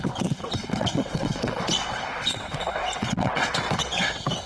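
Basketball dribbled hard on an indoor hardwood court: a run of repeated sharp bounces as the ball handler works against a defender.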